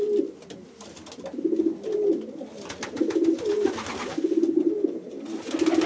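Feral rock pigeons cooing: a run of low, throaty cooing phrases one after another, with faint clicks and rustles behind them.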